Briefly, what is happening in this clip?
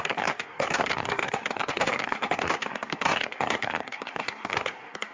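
Many pistols firing at once along a firing line: a continuous, dense crackle of overlapping gunshots with no real pause.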